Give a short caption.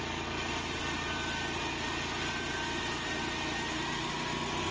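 Portable horizontal band sawmill running with a steady mechanical hum and high whining tones.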